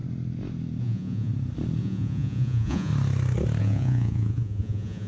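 Off-road motorcycle engine running at a steady low speed, with a couple of sharp clatters about one and a half and two and a half seconds in.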